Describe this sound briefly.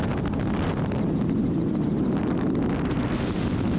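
Helicopter in flight, its rotor and engine noise steady and loud.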